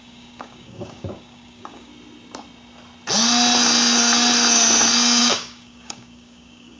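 The lens motor of a Fujifilm instax WIDE 300 instant camera runs as the lens barrel extends at power-on. It makes a steady whine of about two seconds, rising in pitch briefly as it starts and cutting off sharply. Before it come a few light clicks as the camera is handled.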